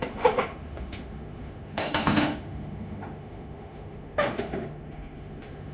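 Stainless steel pots and vessels clinking and clattering as they are handled on a kitchen stove. The loudest clatter, about half a second long, comes a little past one and a half seconds in, with lighter knocks before and after it.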